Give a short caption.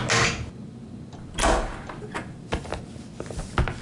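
Pages of a book rustling as they are turned, with short sharp flicks.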